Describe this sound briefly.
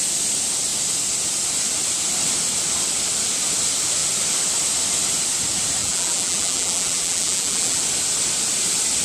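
Steady rush of a tall waterfall, about 300 feet high, plunging into its pool; an even, unbroken noise of falling water with a bright hiss on top.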